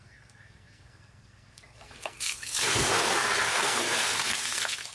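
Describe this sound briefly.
Water poured from a clay pot, splashing onto the hard floor of an empty pool basin.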